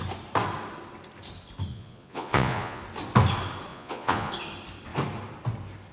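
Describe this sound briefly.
Squash rally.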